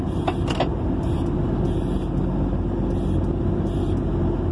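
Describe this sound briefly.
Truck engine running steadily, heard from inside the cab as the truck rolls off the road into a yard.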